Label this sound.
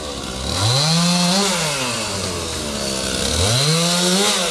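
chainsaw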